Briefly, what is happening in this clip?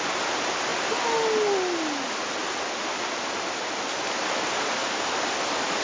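Steady rush of a shallow river running fast over rocks in a riffle.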